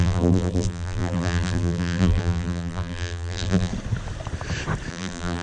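Kayak paddling on a flowing river: a carbon-shaft paddle dipping and splashing with a few sharper splashes, water washing along the hull, and wind buffeting the microphone.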